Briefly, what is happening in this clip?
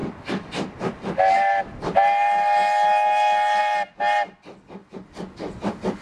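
Small narrow-gauge steam locomotive working a train.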